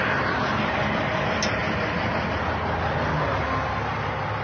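Truck engine idling, a steady low hum heard inside the cab, with one brief sharp click about one and a half seconds in.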